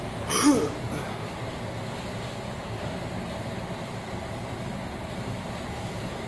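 Betts vertical turret lathe running, its large table turning, a steady mechanical drone. Less than half a second in there is one brief, loud, sharp sound, the loudest thing heard.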